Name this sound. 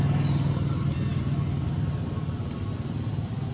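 engine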